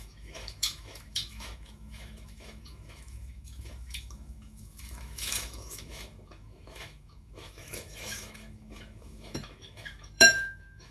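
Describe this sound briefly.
Close-up eating sounds: chewing.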